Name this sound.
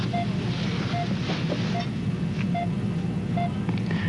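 heart monitor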